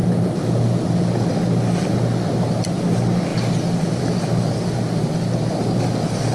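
Low steady drone of a boat engine over wind and water noise, with one sharp click about two and a half seconds in.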